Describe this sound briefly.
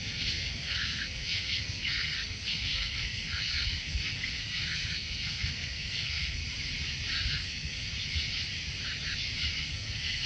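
Raccoons eating food off the grass, with irregular crunching and crackling close to the camera throughout.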